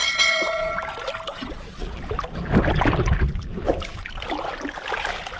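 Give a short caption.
Shallow water splashing and sloshing as a hand works in the water to pull a mud crab out of its hole.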